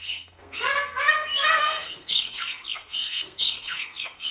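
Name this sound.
parrot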